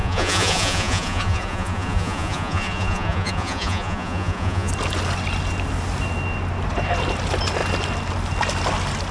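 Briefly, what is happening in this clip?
Water lapping and trickling around a kayak, over a steady low rumble, with a few small knocks.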